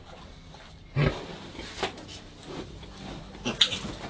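A sow and her young piglets in a pen, grunting and squealing in short bursts; the loudest comes suddenly about a second in.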